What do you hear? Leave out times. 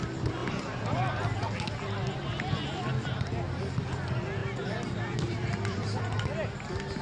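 Overlapping chatter of many voices around the court.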